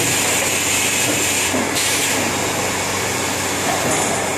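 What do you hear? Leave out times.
Stainless steel slat-chain bottle conveyor running, a steady mechanical rattle with scattered clicks.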